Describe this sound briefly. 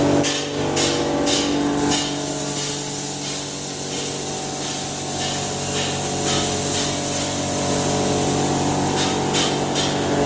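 Hammer mill grinder running under power, its electric motor and blower humming steadily under a high rushing hiss. Grain fed into the hopper rattles and crackles as it is smashed, in bursts of sharp clicks several times.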